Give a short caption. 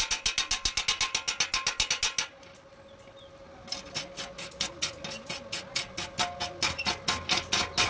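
A fresh arc weld on steel being scrubbed by hand with a wire brush.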